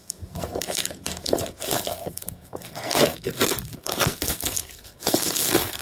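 Clear plastic shrink wrap being torn and peeled off a small cardboard box: irregular crinkling and tearing crackles that die away near the end.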